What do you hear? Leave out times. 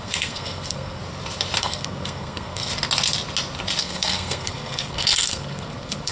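Folded paper rustling and crinkling in the hands as an origami model is pinched, creased and shaped, with many irregular sharp crackles of the paper.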